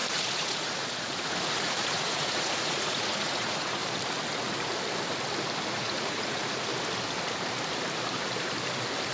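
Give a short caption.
Shallow stream running over rocks and pebbles.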